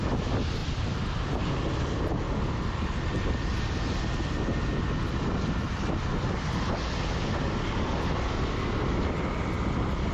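Steady loud rush of wind buffeting the microphone on a moving motorcycle, mixed with the motorcycle's engine running.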